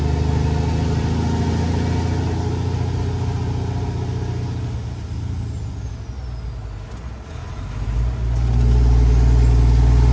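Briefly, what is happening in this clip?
Semi truck's Detroit Diesel Series 60 12.7-litre engine pulling a loaded dry van trailer up to highway speed, heard from inside the cab.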